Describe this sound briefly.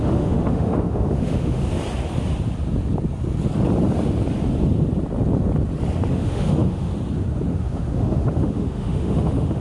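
Wind buffeting the microphone over small waves breaking and washing up a sandy beach, a steady rushing with a heavy low rumble.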